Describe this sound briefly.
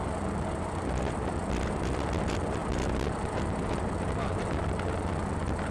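Loud, steady road and engine noise of a moving car, heard from inside the cabin through a dashcam microphone.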